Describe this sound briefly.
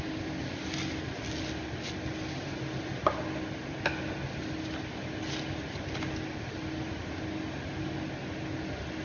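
Steady mechanical hum of room machinery with several steady low tones. Over it come faint scattered rubs and light taps from gloved hands wiping and handling a glass pane.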